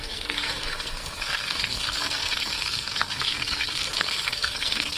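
A whole fish sizzling and crackling in hot oil in a wok over a wood fire, the sizzle swelling about half a second in as the fish settles into the oil.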